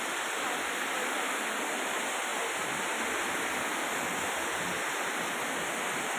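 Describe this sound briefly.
Very heavy rain pouring down onto a road and pavement: a loud, steady, dense hiss of falling water.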